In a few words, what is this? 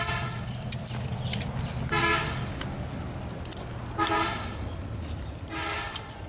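horn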